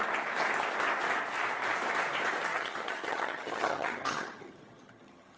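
Audience applauding, the clapping fading away about four seconds in.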